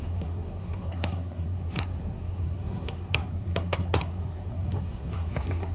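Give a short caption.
Scattered light clicks and taps as a stir stick scoops metallic pigment powder from a plastic bag and knocks it into plastic mixing cups.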